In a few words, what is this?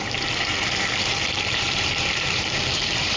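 frying paste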